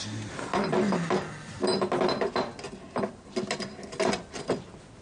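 Glass bottle and drinking glass being handled on a wooden coffee table: a series of short knocks and clinks in several clusters, a few of them ringing briefly.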